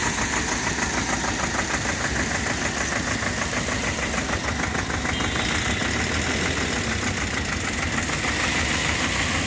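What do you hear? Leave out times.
Bitumen sprayer truck's engine running steadily with a fast, even pulse while it sprays tack coat from its rear spray bar.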